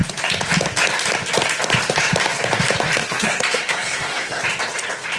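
Audience applauding: many hands clapping, starting suddenly and tapering off near the end.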